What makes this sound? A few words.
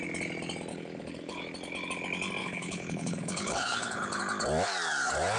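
chainsaw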